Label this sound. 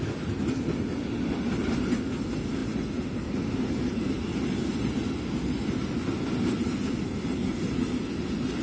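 freight train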